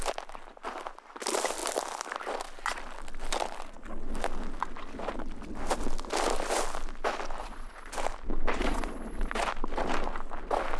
Farm north of Nablus, desert
project trans4m Orchestra